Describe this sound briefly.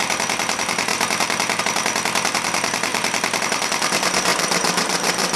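Model John Deere-style two-cylinder four-stroke engine running on compressed air. A faint hiss comes first.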